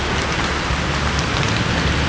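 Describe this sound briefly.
Steady rain falling, with scattered ticks of single drops.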